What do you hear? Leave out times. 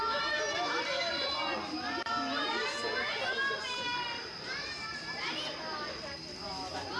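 A group of young children shouting and chattering at once while playing, many high voices overlapping and rising and falling in pitch.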